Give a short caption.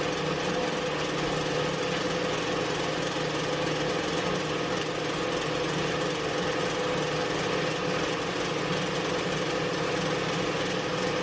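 Embroidery machine stitching at speed, a steady rapid mechanical chatter with a hum.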